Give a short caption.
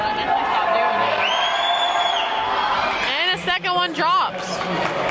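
A basketball bouncing on a gym's hardwood court during play, under the steady babble of spectators' voices echoing in the hall.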